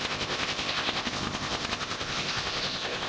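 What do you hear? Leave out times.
Helicopter rotor and turbine engine running steadily, heard from inside the cabin with the side door open, as the aircraft holds a low hover just after lifting off.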